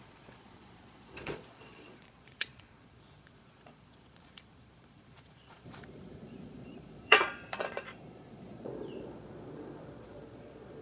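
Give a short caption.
Metal cookware being handled on a small camp stove: scattered light clinks.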